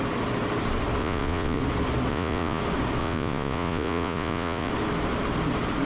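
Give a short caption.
Steady background hum and hiss of a fan or air-conditioner kind, with a faint steady tone, unchanging throughout.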